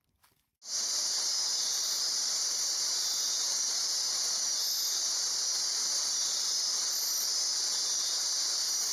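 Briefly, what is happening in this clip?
Loud, steady, high-pitched buzzing drone of a dense night insect chorus.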